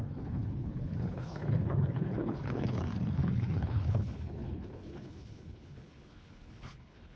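Touch-free car wash spraying water and foam onto the car, heard from inside the cabin. The spray is loudest in the middle and fades away over the last few seconds as it moves off.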